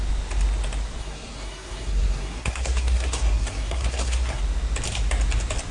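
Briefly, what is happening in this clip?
Computer keyboard being typed on.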